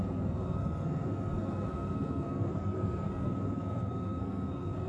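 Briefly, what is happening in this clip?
AH-1Z Viper attack helicopter running with its rotor turning, heard from inside the cockpit: the twin turboshaft engines and four-blade main rotor make a loud, steady noise, a high whine held over a low drone.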